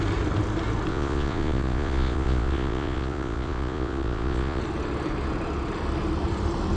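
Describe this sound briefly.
Wind rumbling on the microphone of a moving bicycle, with motor vehicles passing on the road.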